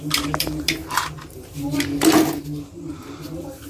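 Plastic toy tools being handled and knocked together: a few light clicks and taps, with one louder knock a little past two seconds in, over a steady low hum.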